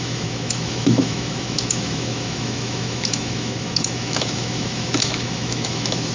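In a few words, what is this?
computer mouse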